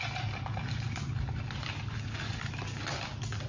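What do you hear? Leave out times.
Plastic drink cups and a plastic bottle being handled, giving many small clicks, clatters and crinkles. A steady low hum runs underneath.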